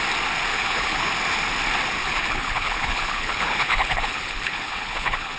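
Whitewater of a broken wave rushing and fizzing around a bodyboard, heard from a camera on the board, with a few sharp splashes about four seconds in.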